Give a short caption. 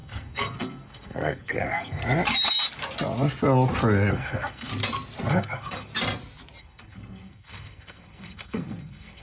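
Gloved hands handling and uncoiling pilot tubing at a gas valve.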